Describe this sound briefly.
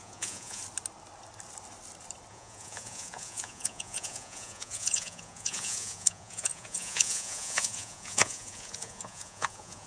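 Scattered metallic clicks and clinks of a steel trap cable and its quick-release fastener being handled, with rustling and crackling in dry grass.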